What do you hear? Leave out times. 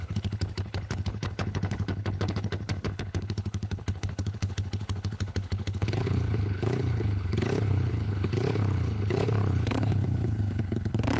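Yamaha 135LC's single-cylinder four-stroke engine running through a Red Leo 'siput' open exhaust.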